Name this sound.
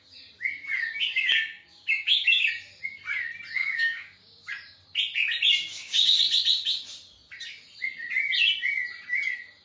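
bulbul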